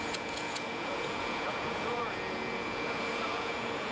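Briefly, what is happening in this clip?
Jet aircraft engines running steadily.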